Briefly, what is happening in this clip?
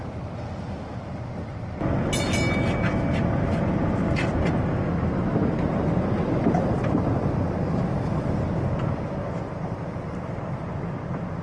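A Muni PCC streetcar rolling past on its track, wheels rumbling and clicking over the rail joints.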